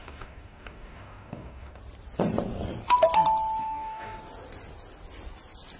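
A two-note ding-dong chime, a higher ringing note then a lower one, sounds about two and a half seconds in, just after a dull scuffing bump. Otherwise there is only faint room noise.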